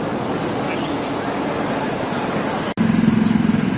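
Outdoor golf-course background with spectators: an even, wordless hiss of crowd and open air. About three seconds in it cuts off abruptly and gives way to a steady low hum.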